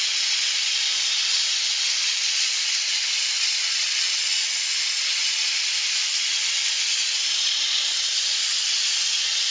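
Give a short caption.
Oxy-fuel torch flame hissing steadily while it heats a flat steel bar clamped in a vise.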